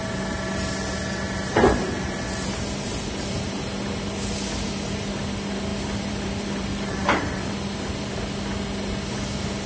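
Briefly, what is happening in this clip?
Hydraulic power unit of a four-sided rotary wood clamp carrier running with a steady hum, with brief hisses and four sharp metallic clunks as the clamp frame turns.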